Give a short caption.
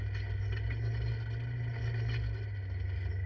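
Polaris RZR 1000 side-by-side's engine pulling at low speed over rough rocky ground, its drone rising and falling with the throttle, with a steady high whine over it. Occasional knocks and rattles from the vehicle jolting over rocks.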